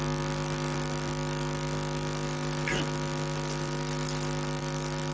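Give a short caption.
Steady electrical mains hum, a low buzz that does not change, with a few faint ticks.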